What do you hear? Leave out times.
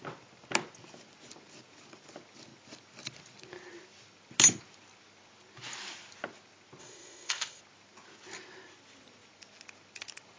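Light metallic clicks, taps and scrapes as a small brass padlock cylinder and a flathead screwdriver are handled, with a few sharper clicks spread through.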